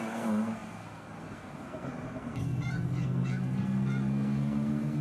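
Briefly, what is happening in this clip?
Sports cars accelerating away one after another, among them a BMW M2 and a white Porsche 911. Each engine holds a steady note.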